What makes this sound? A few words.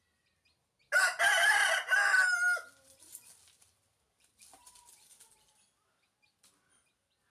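rooster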